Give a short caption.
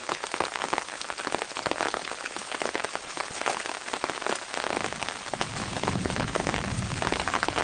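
Steady rain falling on forest leaves and a tarpaulin shelter, with many separate drops striking.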